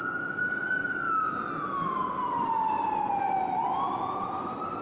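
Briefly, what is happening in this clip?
A fire engine's siren.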